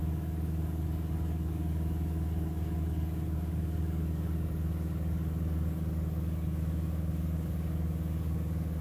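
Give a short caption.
Piper Super Cub's piston engine and propeller in steady cruise, heard from inside the cockpit as an even, unbroken drone with a deep pitched hum.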